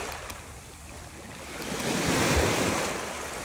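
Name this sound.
ocean waves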